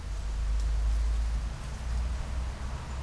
poems garden, Via Pasquale Besenghi, Trieste, Italy - sitting poem
sedeč v tišini mračne sobe, toplo mračne
z utripi, vmes med bližino teles
čuteči, drsiš po njem
trenutki utripajoče čutnosti
in ranjenosti
od drugega, od sebe
hočeš še bližje, nastavljaš telo besede
razpiraš čas, da dosegaš najtanjše tančice, v besedah
hočeš čutiti samost, v kateri počiva prašno jutro poletnega žvrgolenja
September 2013